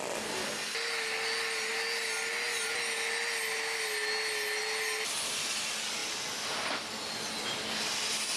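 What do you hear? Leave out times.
MIG welding arc crackling steadily on a downhill hot pass in a vertical steel groove joint.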